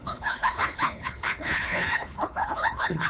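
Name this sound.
cat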